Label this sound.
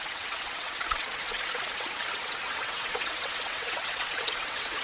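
river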